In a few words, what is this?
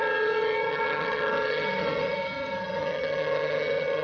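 civil defense siren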